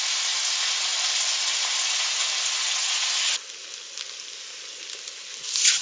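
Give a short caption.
Chicken, vegetables and rice sizzling in a non-stick frying pan while being stirred, with frequent small clicks and scrapes of a metal spoon against the pan. The sizzle jumps abruptly louder and quieter several times.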